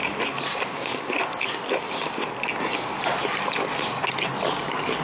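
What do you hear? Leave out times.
A person chewing a mouthful of chicken burger close to the microphone: quiet wet mouth sounds with many small clicks and smacks.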